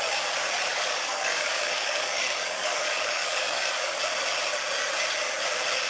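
Steady din of a large, dense crowd in a street procession: a constant wash of noise with no words standing out.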